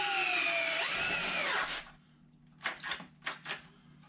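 Power drill driving a Tapcon masonry screw through a 2x4 into a concrete block. The motor whine sags in pitch as the screw bites, picks back up about a second in, and stops about two seconds in, followed by a few light knocks.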